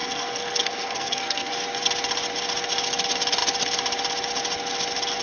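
End of a carbon arrow shaft being squared against the abrasive disc of an arrow squaring jig: a faint, steady rubbing and scraping, with a steady faint hum underneath.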